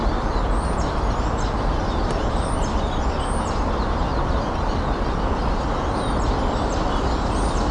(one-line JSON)
{"title": "Berlin Buch, Deutschland - Erlenzeisige / Eurasian siskin", "date": "2022-01-23 13:29:00", "description": "(Sony PCM D50)", "latitude": "52.63", "longitude": "13.46", "altitude": "51", "timezone": "Europe/Berlin"}